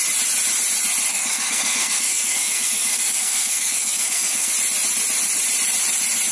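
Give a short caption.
A large 24-inch band saw running and ripping a thick wooden slab: a steady loud mechanical whir with a hiss from the blade cutting through the timber. The hiss swells and eases several times as the slab is pushed through.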